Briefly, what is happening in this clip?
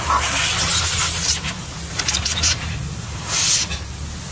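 Hose spraying over the cleaned throttle body and EGR valve parts, a hissing spray that starts and stops several times.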